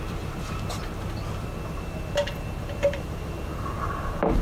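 Steel hydraulic lifters clinking against the aluminium cylinder head of a VW 2.5 TDI engine as they are handled and set into their bores: two faint clicks in the middle, then two sharp knocks close together near the end.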